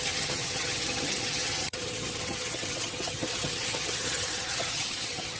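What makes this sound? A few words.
frying food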